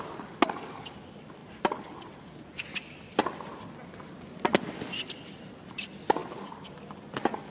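Tennis ball being struck and bouncing in a rally on a hard court: sharp, separate racket hits and bounces about every second, over a quiet crowd. A burst of applause cuts off abruptly just after the start.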